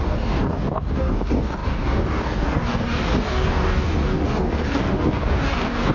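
Wind buffeting the microphone over the steady rumble of the sportfishing boat's engines and the rush of churning whitewater at the stern.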